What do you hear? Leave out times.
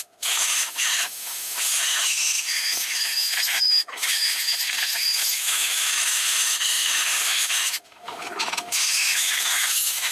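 Scratchy scrubbing and rubbing on the bare cast-iron cylinder block of a 7.3 Powerstroke diesel as it is cleaned by hand after machining. The sound is steady and breaks off briefly several times.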